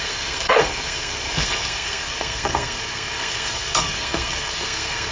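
Fresh spinach sizzling in hot oil in a frying pan as it is tossed with metal tongs. A few short scrapes and clicks of the tongs against the pan come through, the loudest about half a second in and a sharp click about three and a half seconds in.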